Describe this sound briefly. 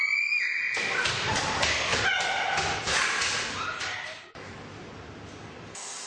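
Young women screaming in fright.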